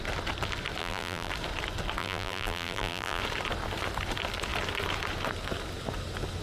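Running footsteps crunching on a gravel path, a quick irregular patter of small crunches, over a steady low rumble.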